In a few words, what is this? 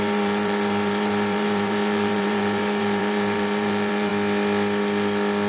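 milling machine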